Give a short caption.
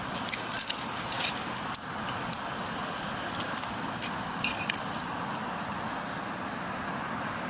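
Whole scallops grilling in their shells on a wire grate: a steady sizzle of the juices boiling in the shells, broken by scattered sharp pops and crackles.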